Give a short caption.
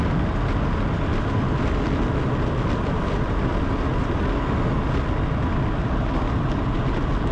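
Steady, loud rush of wind over the microphone of a camera riding on a road bicycle descending at speed, mixed with tyre noise on the road. A faint steady whine sits underneath.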